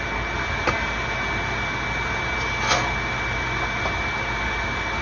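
Over-the-stove vent fan running steadily with a faint constant whine, broken by a few light clicks and knocks of cookware handling, the loudest about three seconds in.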